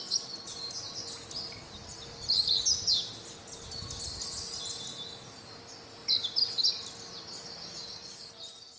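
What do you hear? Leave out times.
Small birds chirping in short high clusters.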